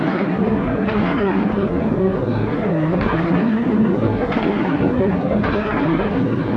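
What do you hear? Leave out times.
Loud battle sound of artillery firing and shells exploding.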